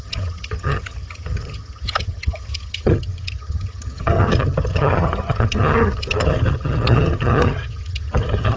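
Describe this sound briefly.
Muffled water noise picked up by a submerged camera: irregular low rumbling surges of moving water against the housing, with scattered sharp clicks and knocks.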